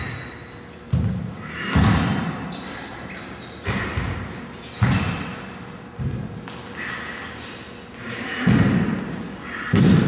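Footwork stamps and steps on a hard studio floor during a saber form: about a dozen irregular thuds, some in quick pairs, each echoing in a large, bare room.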